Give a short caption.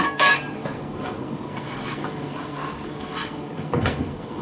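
Crockery handled while dishes are dried by hand: plates knocked and set down, with a few short clinks.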